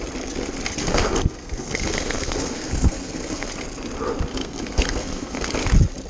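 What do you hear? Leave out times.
Mountain bike riding fast downhill on a leaf-covered dirt trail: a steady rush of tyres crackling over dry leaves and stones, with the bike rattling and a few sharp knocks as it hits bumps.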